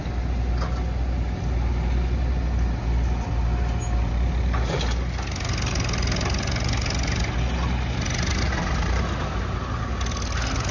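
Diesel engines of a JCB 3DX backhoe loader and farm tractors running steadily with a low rumble, broken by a couple of brief knocks from the working machinery.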